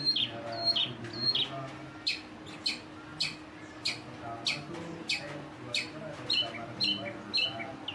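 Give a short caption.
Long-tailed shrike singing.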